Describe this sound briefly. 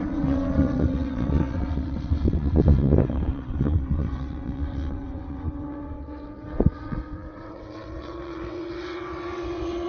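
DA-200 four-cylinder boxer engine of a 40%-scale Extra 330 LX model aircraft in flight, a steady drone whose pitch rises and falls as the plane manoeuvres.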